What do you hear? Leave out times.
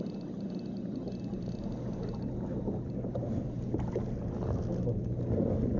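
A steady low engine hum.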